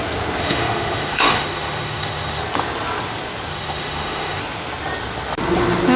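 Stainless-steel pot of broth bubbling steadily on the boil while a metal ladle lifts pieces of fish out, with one sharp clink of metal about a second in and a couple of lighter taps.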